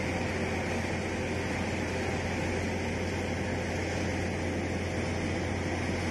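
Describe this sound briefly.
Compressed-air jet of water blasting steadily out of a borewell discharge pipe with a loud rushing noise, over the low hum of the diesel generator and air compressor driving it. The air-lift is flushing a new 500-foot bore to clean the water.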